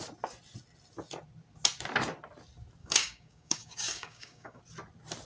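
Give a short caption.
Paper pages of an old book being handled and turned.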